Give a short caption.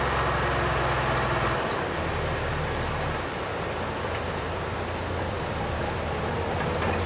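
Crawler bulldozer's diesel engine running steadily as it pushes beach sand with its blade.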